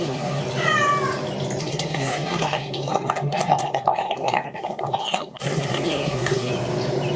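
Hot water poured in a thin stream from a gooseneck kettle onto loose tea leaves in a glass teapot, which fills as the pour goes on. A brief high sliding tone is heard about a second in.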